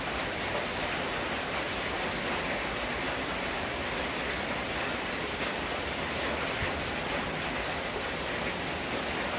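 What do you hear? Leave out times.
Steady rain falling on a corrugated tin roof, an even hiss with no separate drips or knocks standing out.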